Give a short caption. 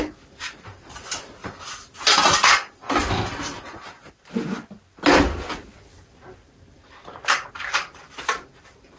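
Balsa model-aircraft wing parts being handled: several sharp wooden knocks and stretches of rubbing and scraping as a flap or aileron is worked off its pin hinges and set aside.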